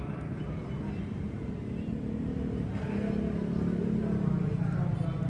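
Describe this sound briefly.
Busy town-centre market and street ambience: a steady low traffic rumble with background voices.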